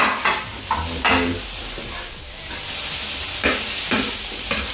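Chopped beef offal sizzling in a frying pan as a metal spoon stirs it, with several sharp clinks and scrapes of the spoon against the pan.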